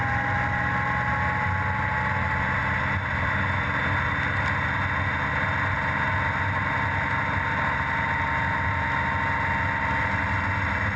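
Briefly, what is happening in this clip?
Honda GL1800 Gold Wing's flat-six running at road speed on a wet road, under a steady rush of wind and tyre noise.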